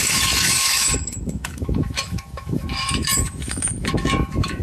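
Ryobi cordless impact wrench running for about the first second, backing the nut off the threaded rod of a wheel bearing press once the new bearing is pressed fully into the knuckle. After that come short metal clicks and knocks as the press parts are handled.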